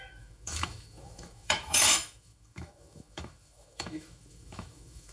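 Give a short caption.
A metal spoon rings against a stainless steel mixing bowl as fat is knocked off it into flour.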